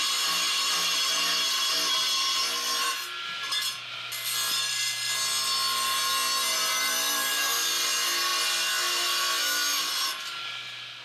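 Radial arm saw motor running with its cutting head shaving across the split face of a half ash log, a steady hum under a harsh scraping hiss. Near the end it is switched off and spins down to silence.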